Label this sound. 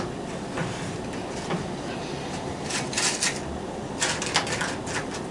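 tortilla chips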